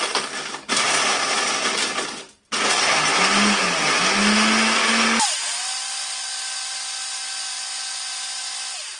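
Countertop blender grinding dried eggshells into powder, run in short bursts. First comes loud, gritty crunching, broken by two brief stops. About five and a half seconds in it changes to a smoother, steadier motor hum as the shells break down. It stops near the end, runs once more briefly and spins down.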